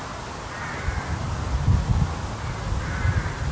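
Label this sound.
crow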